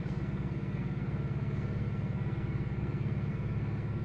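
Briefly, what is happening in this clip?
A 2000 Toyota Celica GT's 1.8-litre four-cylinder engine idling steadily with an even, rapid pulse. The engine has a dead ignition coil on cylinder 2 that makes it misfire intermittently.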